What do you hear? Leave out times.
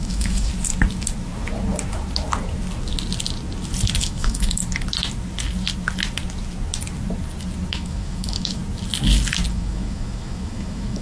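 A marker pen drawing on a pane of glass close to the microphone: scattered short scratches and taps of the tip against the glass, some in quick clusters, over a faint low hum.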